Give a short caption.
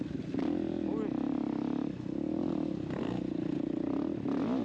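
KTM enduro motorcycle engine running while riding.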